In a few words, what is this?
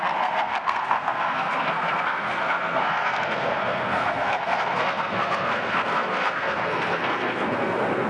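jet aircraft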